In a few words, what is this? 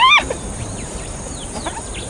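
hyena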